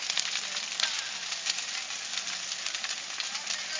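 A large bonfire of brush and dry branches burning, with a steady crackle of many small snaps and pops over a hiss of flame.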